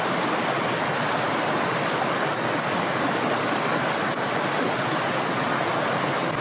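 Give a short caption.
Mountain stream rushing over rocks: a steady, unbroken wash of flowing water.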